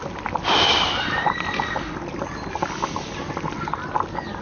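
Heavy lid lifted off a pot of simmering stew, with a short scraping rush and a faint ring about a second in, followed by the stew bubbling with small scattered pops.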